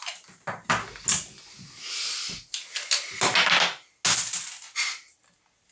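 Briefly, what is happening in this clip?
Clicks and clatters of a metal can of hard lemon candy slices being handled and tilted.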